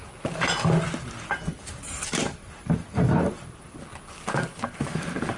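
Handling noises: items being picked up, moved and set down, with about half a dozen scattered knocks and rustles.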